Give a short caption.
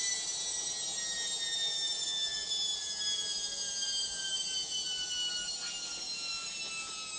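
Logik front-loading washing machine winding down from its final spin: a high motor whine falls steadily in pitch and fades away as the drum slows.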